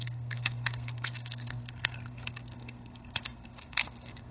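Irregular small plastic clicks and taps from handling a TOMY Thomas toy engine while prying at its hard-to-open battery case, over a steady low hum.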